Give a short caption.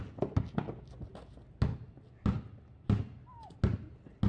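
Basketball dribbled on a concrete driveway.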